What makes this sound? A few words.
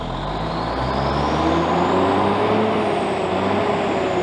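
dump truck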